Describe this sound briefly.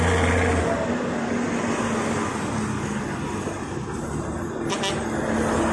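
Road traffic: motor vehicles passing close by.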